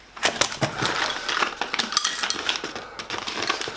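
Cardboard packaging rustling and crackling, with metal clinks and clicks as the track saw's metal clamps in their cardboard insert are handled and set down. It starts about half a second in.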